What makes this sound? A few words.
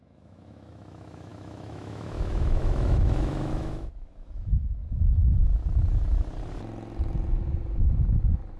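motorcycle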